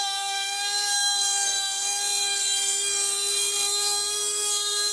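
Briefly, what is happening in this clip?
Milwaukee M18 FUEL cordless compact router starting up and running with a steady high whine, its roundover bit cutting a quarter-round along the edge of a board.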